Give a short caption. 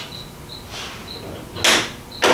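Flush-mount hood latches and the hood panel being pressed down and snapped shut.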